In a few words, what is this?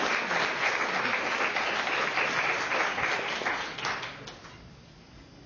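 audience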